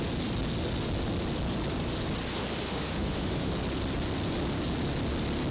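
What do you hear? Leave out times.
Go-kart engine running at speed, heard from on board the kart: loud and steady.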